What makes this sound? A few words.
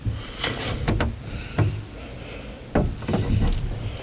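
knocks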